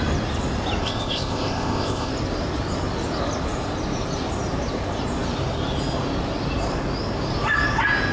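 Small birds chirping over a steady low background noise; near the end three loud, short animal calls follow one another quickly.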